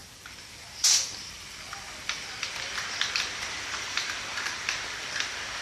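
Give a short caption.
H0-scale model freight train, a Piko Vectron BR 193 hauling wagons, running along the layout track.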